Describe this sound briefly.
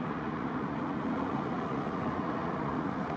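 Steady road-traffic noise: a continuous, even hum of passing vehicles with no distinct events standing out.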